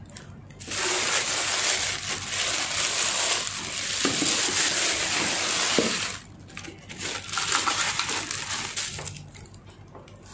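Thin plastic packing bag crinkling and rustling as a loudspeaker is handled and slid out of it: a steady crinkle for about five seconds starting about half a second in, then shorter rustles that die down near the end.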